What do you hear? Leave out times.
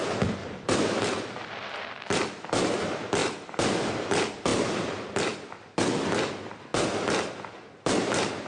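Piromax Explosion 61, a 61-shot 25 mm fireworks cake, firing its shots in a steady string.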